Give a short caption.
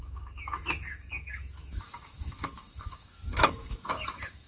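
Irregular small metal clinks and ticks of an Allen key on the set screw of a turbo whistle fitted in a tractor's exhaust pipe, as the whistle is tightened in place. The engine is not running.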